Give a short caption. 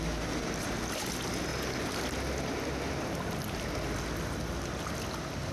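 Kayak paddle dipping and splashing in calm river water.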